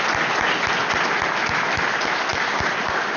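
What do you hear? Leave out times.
Audience applauding.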